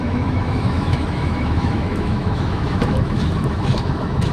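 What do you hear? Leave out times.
Mitsubishi truck's diesel engine and road noise heard from inside the cab while driving slowly in traffic.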